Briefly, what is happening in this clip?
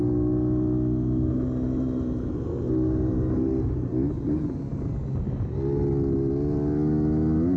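Honda XR100's air-cooled single-cylinder four-stroke engine heard from on board while lapping a dirt flat track, revving up along the straights and dropping off several times as the throttle is rolled off into the corners.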